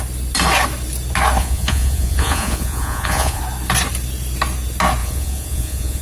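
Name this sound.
spoon stirring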